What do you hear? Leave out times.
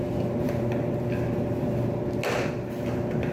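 Steady machine hum of laundry-room washers and dryers running.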